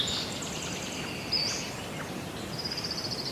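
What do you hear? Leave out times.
Birds chirping and singing over a steady hiss of outdoor ambience.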